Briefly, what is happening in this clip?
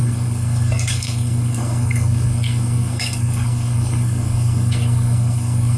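Spoons and forks clinking against plates and bowls as people eat, a few scattered light clinks, over a loud steady low hum.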